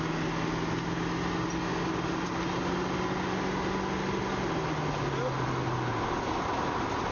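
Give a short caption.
Car cabin noise from a vehicle in slow highway traffic.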